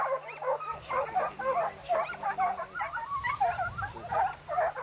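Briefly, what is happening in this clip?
Pack of hunting dogs giving tongue on a chase of wild boar.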